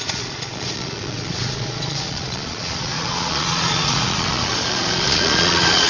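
A motor vehicle's engine running, growing louder to a peak about five and a half seconds in and then easing off.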